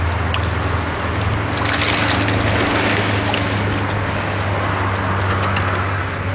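Water trickling and splashing as a perforated scoop of common carp fingerlings is tipped into a water-filled cooler, in splashy spells about one and a half seconds in and again near the end. A steady low hum runs underneath.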